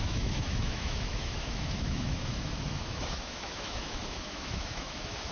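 Steady hiss of rain during a thunderstorm, with a low rumble of thunder rolling through the first half that fades out about three seconds in.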